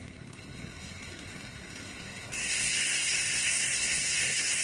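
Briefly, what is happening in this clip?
Bontrager Rapid Drive rear freehub, upgraded from three to six pawls for 108 points of engagement, freewheeling as the rear wheel spins.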